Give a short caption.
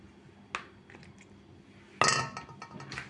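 A ladle clinks and knocks against a glass baking dish and a steel pot, as scattered single knocks with quiet between them.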